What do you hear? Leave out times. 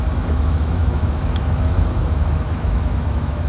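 A vehicle's engine and tyres heard from inside the cabin while driving: a steady low rumble with a faint engine hum that drifts gently in pitch.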